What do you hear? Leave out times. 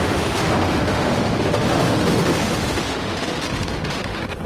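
Strong wind buffeting the microphone over the rush and splash of water along the hull of a Dragonfly trimaran sailing fast in choppy water.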